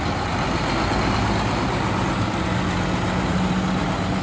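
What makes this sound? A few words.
garbage truck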